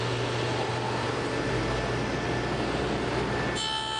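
Table saw spinning a half-inch dado stack, a loud steady running noise with a low hum. About four seconds in, a high whine joins as the stack begins cutting into the scrap test piece held in the box-joint jig.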